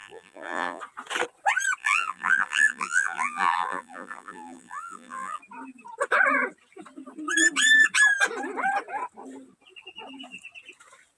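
A young puppy whimpering and yelping while being held, a run of short rising-and-falling cries, loudest about seven and a half seconds in. A sharp click comes about a second in.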